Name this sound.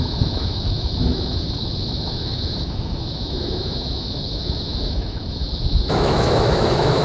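spring water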